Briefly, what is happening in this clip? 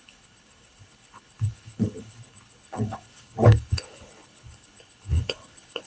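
A few soft clicks and knocks, scattered and irregular, from a Chromebook touchpad being used to pick and place an image, over quiet room tone.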